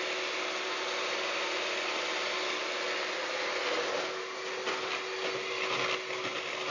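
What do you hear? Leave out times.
Electric hand mixer running steadily with a constant whine as its beaters whisk the lemon mousse mixture in a bowl, with a few knocks along the way.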